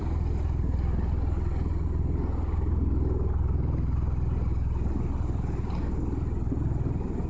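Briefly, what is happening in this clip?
MV-22 Osprey tiltrotor with its proprotors turned up in helicopter mode, its rotor wash and turboshaft engines making a loud, steady noise with a deep rumble as it hovers and sets down on a flight deck.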